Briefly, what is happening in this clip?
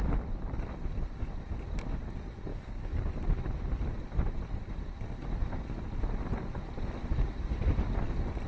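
Wind buffeting the microphone of a camera riding on a road bicycle at speed: a steady, loud low rumble.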